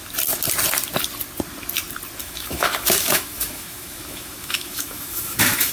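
Close, quiet eating sounds of fried chicken being bitten, torn and chewed: scattered faint crunches and clicks, the loudest two close together about halfway through and another near the end.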